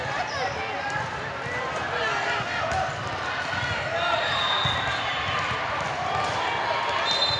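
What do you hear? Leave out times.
Sounds of a volleyball rally in a large gym: many overlapping voices of players and spectators calling out, with short high squeaks of sneakers on the court floor several times and sharp knocks of the ball being played.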